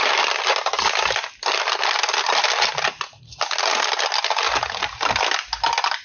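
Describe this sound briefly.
Hollow clear plastic toy containers clattering and rustling against one another as hands rummage through a basket full of them, a dense run of small clicks broken by a few short pauses.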